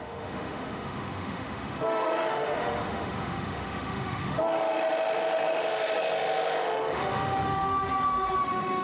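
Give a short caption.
CSX freight train locomotive sounding its air horn, a chord of several tones, in the grade-crossing pattern: long, long, short, long. Its rumble grows steadily as it approaches, and after the last blast the locomotives pass close by, diesel engines and steel wheels on the rails loud.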